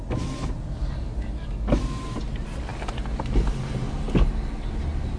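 Inside a car's cabin at low speed: a steady low engine and road rumble, with a sharp click at the start and a few lighter knocks, while the driver's power window is lowered.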